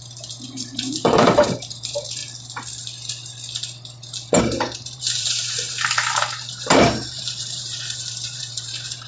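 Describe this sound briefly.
A spatula scraping and knocking against a frying pan, at irregular moments, as eggs are stirred and folded into an omelette. A faint steady low hum runs beneath.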